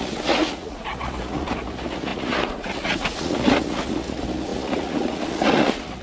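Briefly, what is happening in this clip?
Wind buffeting a helmet or chest-mounted action camera's microphone during a snowboard run, mixed with the board's base and edges hissing and scraping over packed, chopped-up snow in uneven surges.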